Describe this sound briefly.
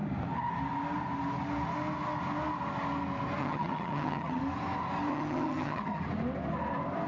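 Drift cars' engines revving hard and falling back as the cars slide sideways one after another, with tyres squealing and skidding.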